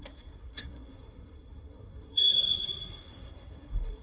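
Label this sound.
chirp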